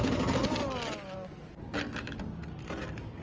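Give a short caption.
Arcade coin changer's note acceptor whirring as it draws in a banknote.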